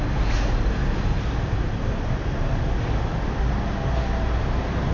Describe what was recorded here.
Trapani, Corso Vittorio Emanuele, the bells